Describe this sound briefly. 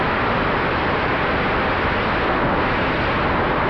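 Radio-controlled Cessna 188 model airplane in low flight, heard from its onboard camera as a loud rush of wind and propeller noise.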